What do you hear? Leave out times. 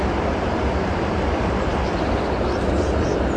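Steady rushing noise of a flowing river.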